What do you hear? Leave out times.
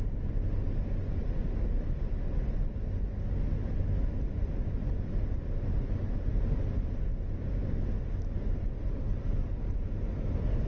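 Steady low road and wind noise inside a car's cabin, driving at highway speed.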